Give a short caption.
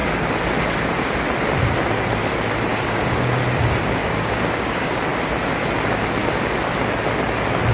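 Heavy rain pouring steadily onto a paved street and rooftops.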